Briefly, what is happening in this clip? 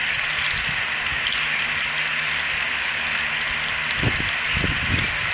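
Water running from a garden hose into a plastic watering can, a steady trickling splash.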